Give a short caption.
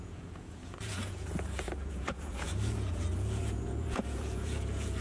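The metal blade of a hand digging tool chopping into hard, dry earth.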